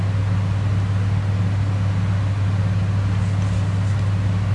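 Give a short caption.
A steady low hum with a fainter hum an octave above and a light even hiss, unchanging throughout: constant background noise in the recording.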